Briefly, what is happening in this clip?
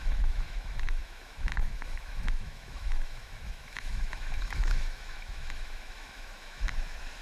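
River water rushing and splashing around an inflatable kayak, with irregular sharp splashes and wind buffeting the camera's microphone.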